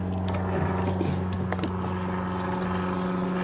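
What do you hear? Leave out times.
A small engine running steadily at one constant speed.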